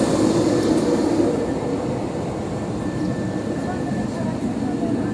koeln airport, entering plane
recorded july 18, 2008.